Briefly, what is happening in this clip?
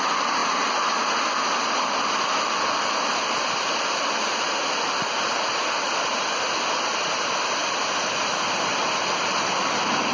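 A stream running high after heavy rain, its fast water rushing steadily over stones.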